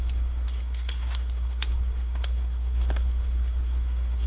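Irregular crinkles and ticks of a plastic snack bag being handled and turned over, over a steady low electrical hum.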